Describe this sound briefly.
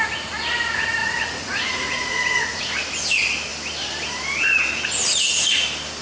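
Infant macaque crying, begging to nurse.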